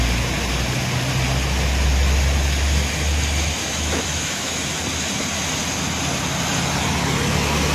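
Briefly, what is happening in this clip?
Road traffic passing.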